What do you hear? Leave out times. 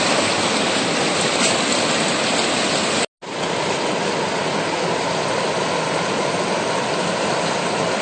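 Steady rushing water.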